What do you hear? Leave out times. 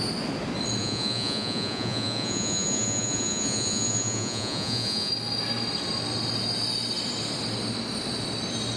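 Ex-JR East 205-series electric commuter train pulling into the platform and braking to a stop. Its running whine falls slowly in pitch as it slows.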